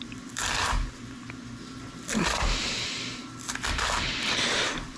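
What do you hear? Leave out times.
Chef's knife dicing a red onion on a wooden cutting board.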